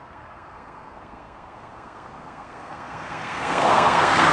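A car passing by at speed: its engine and tyre noise swells from about three seconds in, peaks at about four and a half seconds and then fades. Faint outdoor hiss before it.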